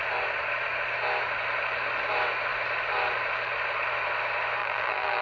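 Model train running along the track with a steady rolling whir. About four and a half seconds in, the model diesel's horn starts blowing a sustained chord and keeps going.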